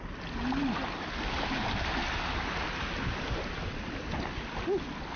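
Small waves washing up a sandy beach: a steady hiss of surf that swells about one and a half seconds in and then eases, with a couple of short faint voice sounds.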